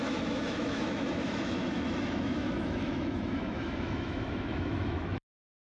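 Jet airliner's engines running loud and steady as it climbs overhead. The sound cuts off abruptly about five seconds in.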